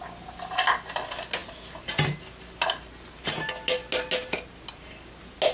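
A plastic measuring cup knocking and scraping against a stainless steel mixing bowl while sticky jam is worked out of it: an irregular string of clinks and scrapes, the metal bowl ringing briefly now and then.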